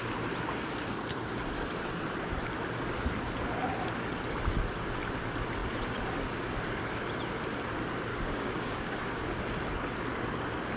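River current rushing over shallow rocky shoals: a steady, even wash of running water. A brief click right at the start.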